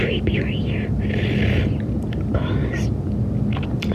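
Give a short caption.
A person whispering in short breathy phrases, with a few faint clicks between them.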